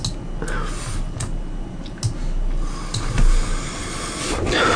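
A few faint, scattered clicks, with a short breath near the end.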